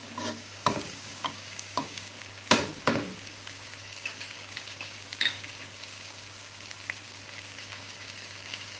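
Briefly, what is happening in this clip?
Rice and chicken pieces sizzling in a pot as a wooden spatula stirs and knocks through them.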